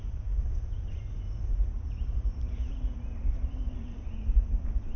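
Wind rumbling on the microphone, with songbirds chirping now and then. A faint steady hum comes in about two seconds in and lasts a few seconds.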